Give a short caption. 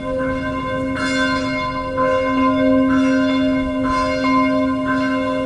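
Church bell swinging full circle on its wheeled wooden headstock.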